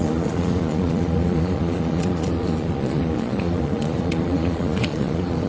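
Several light clicks and taps of a screwdriver and wire ends on the terminal screws of a plastic switch board, over a steady low rumble with a faint hum.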